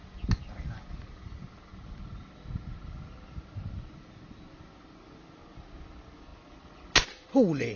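A single shot from a PCP air rifle about six and a half seconds in, one sharp crack, followed at once by a short exclaiming voice. Before it come a few faint clicks and knocks as the gun is held on aim.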